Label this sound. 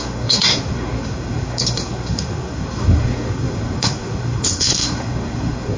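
socket wrench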